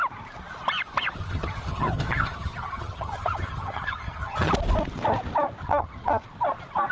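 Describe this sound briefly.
Flock of domestic turkeys calling: many short, overlapping calls.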